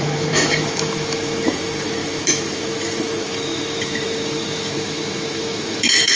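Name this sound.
cutlery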